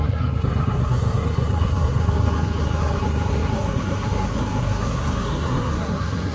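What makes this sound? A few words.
diesel locomotive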